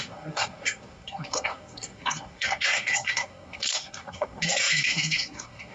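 Backgammon checkers clacking against each other and the board as they are moved, with a sharp click near the middle. About four and a half seconds in comes a short rattle of dice shaken in a cup and thrown onto the board.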